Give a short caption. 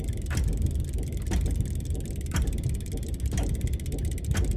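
Produced sound-design soundtrack.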